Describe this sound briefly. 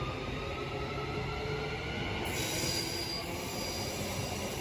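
Queensland Rail electric multiple-unit train running past.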